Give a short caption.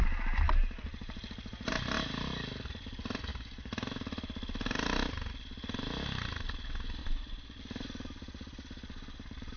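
An engine running, its pitch rising and falling as it is revved, with scattered knocks and rattles.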